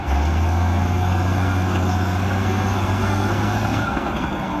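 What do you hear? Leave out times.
Heavy diesel earthmoving machinery working.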